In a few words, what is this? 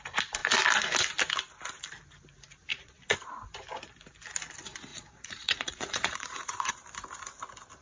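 wrapper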